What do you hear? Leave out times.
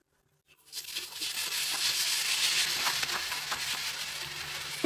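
Chopped onions and tomatoes sizzling in hot oil on a tawa.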